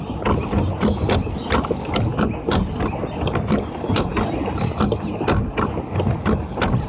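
Pedal boat being pedalled: the pedal crank and paddle-wheel mechanism clicking in a steady rhythm, about two to three clicks a second, over a low rumble.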